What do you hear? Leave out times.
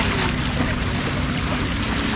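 Steady low engine hum under a wash of outdoor wind and water noise.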